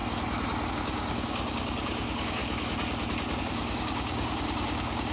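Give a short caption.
Single-cylinder diesel engine of a công nông farm truck running with a fast, even chug.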